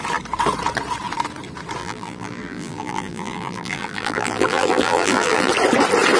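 Water splashing and sloshing as a muddy plastic toy tractor is rubbed and swished clean by hand, growing louder in the second half as it is plunged into the water.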